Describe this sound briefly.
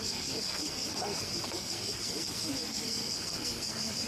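Steady high-pitched insect chorus, trilling with a fast even pulse, over a faint low background murmur.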